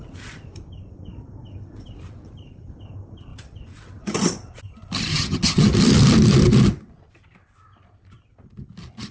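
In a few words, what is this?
electric drill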